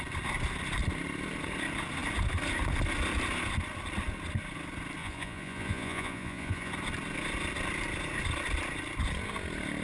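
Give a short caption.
Yamaha dirt bike engine revving up and down while riding a rough forest trail, with knocks and rattles from the bumps.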